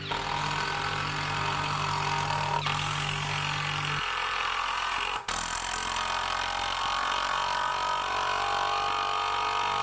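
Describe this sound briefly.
Bosch 12V brushless cordless impact driver and impact wrench hammering long screws and lag screws into a wooden beam, a steady impacting rattle over the motor's whine.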